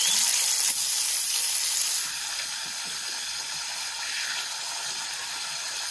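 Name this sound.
frying pan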